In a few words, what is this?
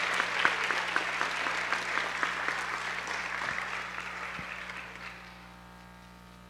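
audience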